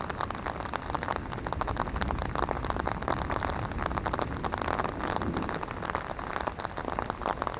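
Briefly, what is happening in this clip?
Steady rain falling on an umbrella held over the microphone: a dense, even run of drop hits, some sharper than others.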